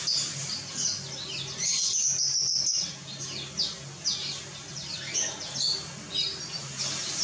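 Several small captive finches chirping in an aviary: many short, high chirps that overlap, with a longer, louder high call about one and a half seconds in.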